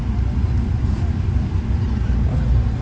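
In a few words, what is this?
train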